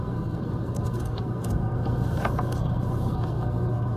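Small plastic clicks and one sharper knock about halfway through, from a handheld push-to-talk speaker microphone on a coiled cord being handled and put away, over a steady low hum.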